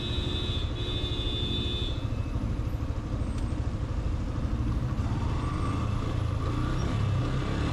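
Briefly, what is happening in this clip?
Motorcycle engine running with a low rumble in slow traffic, while vehicle horns honk.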